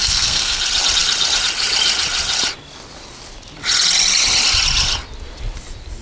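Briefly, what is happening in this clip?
Fishing reel being cranked, its gears giving a steady ratcheting whir in spells with three short stops, as a small hooked carp is wound in.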